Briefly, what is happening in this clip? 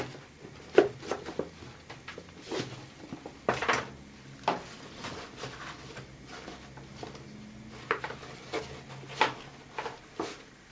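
Flecktarn fabric bag handled on a wooden table: the cloth rustles and scrapes, with scattered sharp clicks and knocks from its strap buckles and flap.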